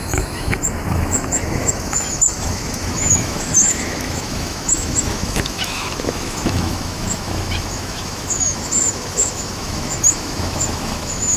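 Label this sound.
finch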